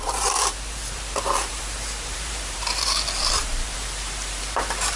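Trowel scraping and spreading lime mortar over the face of a brick: a few short scrapes, with a sharp tap near the end.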